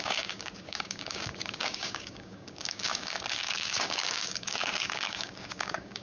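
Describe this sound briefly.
Plastic crinkling and rustling in quick irregular handling noises as baseball trading cards in their plastic wrapping are handled.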